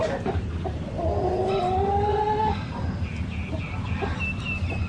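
Backyard animal calls: a long, slightly rising call at about a second in, followed by a run of short, high repeated chirps.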